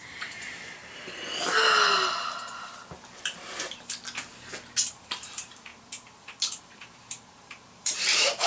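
A short, loud, breathy vocal sound about one and a half seconds in. It is followed by scattered small clicks and rustles as a plastic soda bottle is handled and drunk from, with another breathy sound near the end.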